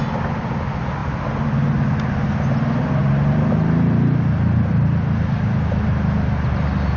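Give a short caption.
A motor engine running steadily with a low drone.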